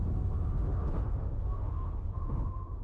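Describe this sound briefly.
Vehicle road and engine noise picked up by dash cameras.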